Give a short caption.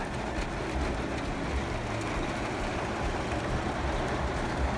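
Steady rumble of a moving vehicle heard from inside its cabin: engine and tyre noise on a wet road.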